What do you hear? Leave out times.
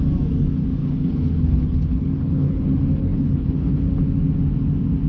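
Komatsu PC290 excavator's diesel engine and hydraulics running steadily with a low, even hum, heard from inside the cab as the loaded bucket swings over to the pile and is dumped.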